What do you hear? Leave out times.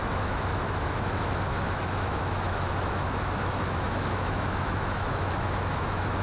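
Light aircraft in flight (Zenith STOL 750): a steady engine and propeller drone under the loud, even rush of airflow over a camera mounted outside on the wing.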